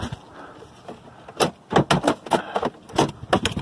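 A quick run of light clicks and knocks, with keys jangling, as the car's ignition key is handled and turned off. About ten short clicks come in a cluster from about one and a half seconds in to near the end, after a quiet start.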